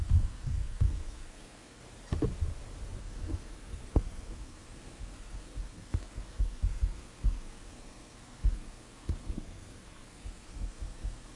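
Computer keyboard keystrokes, picked up as a quick run of dull low thumps, then scattered thumps and clicks of keys and mouse as the typing stops and starts.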